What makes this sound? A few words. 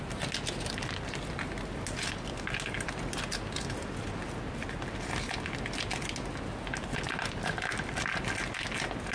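plastic bag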